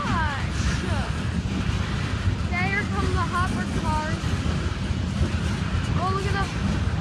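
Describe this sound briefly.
Freight cars of a long mixed train (covered hoppers and tank cars) rolling past: a steady low rumble of steel wheels on rail.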